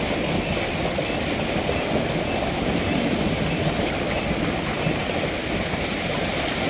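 Fast-flowing channel water rushing and churning over white water, a steady hiss with no breaks.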